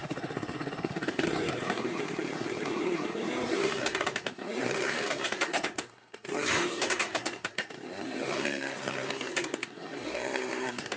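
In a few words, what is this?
motorcycle engine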